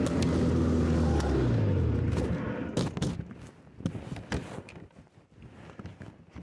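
Snowmobile engine slowing down, its pitch falling, then dropping away about three seconds in. After that, a run of sharp knocks and rustles close to the microphone as the camera is handled.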